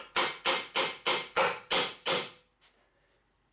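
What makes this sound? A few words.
impact wrench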